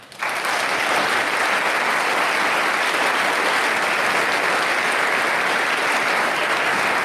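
Audience applauding. The clapping breaks out suddenly less than half a second in and holds steady and loud.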